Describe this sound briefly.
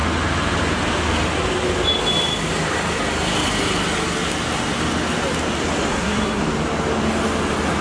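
A vehicle engine idling steadily close by, a constant low hum under road-traffic noise, with a few faint clinks.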